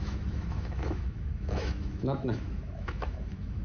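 Zipper on a nylon rain jacket being pulled in a few short strokes, with the fabric rustling as it is handled.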